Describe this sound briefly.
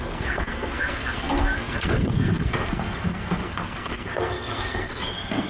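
Footsteps of a person walking on a hard floor.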